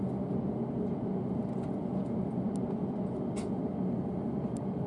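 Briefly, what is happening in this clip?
Steady low hum and hiss with a few faint clicks: the air-conditioning and machinery drone inside a parked Airbus A350-900 airliner cabin at the gate.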